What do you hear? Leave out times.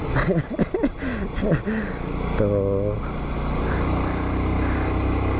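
Bajaj Pulsar 180 motorcycle's single-cylinder engine running steadily under way, with wind and road noise.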